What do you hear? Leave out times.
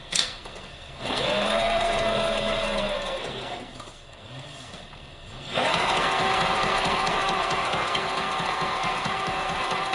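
Tandy Craftool Stitchmaster industrial leather sewing machine, driven by its servo motor, stitching leather.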